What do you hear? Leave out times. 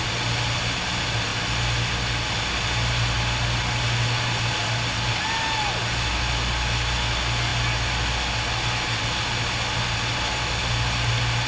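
Steady rush of water from a FlowRider sheet-wave machine, a continuous sheet of water pumped up over the riding surface and churning into foam.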